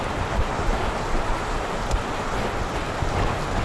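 Steady rushing wind noise on the microphone outdoors, with a few soft low thumps.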